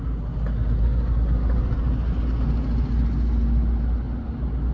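Motor vehicle engine running steadily, a continuous low rumble with a faint steady hum.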